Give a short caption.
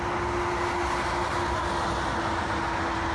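Steady interstate highway traffic: cars and trucks passing at speed with tyre and engine noise.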